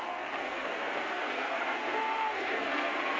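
A congregation applauding steadily, with a few voices faintly calling out in the clapping.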